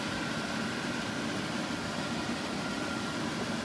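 Steady mechanical hum of background machinery, like an air conditioner or fan, with a faint steady high whine.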